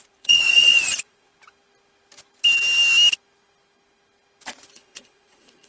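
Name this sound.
spray can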